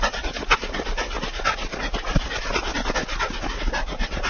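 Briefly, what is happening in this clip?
Steady hard panting close to the microphone, with footsteps in snow.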